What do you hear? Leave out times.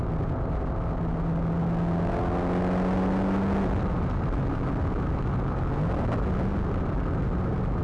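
Mitsubishi Lancer Evolution's turbocharged four-cylinder engine heard from inside the cabin while driving, over a steady rush of tyre and road noise.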